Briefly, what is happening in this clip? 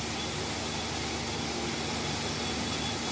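Heavy rain falling steadily over street traffic.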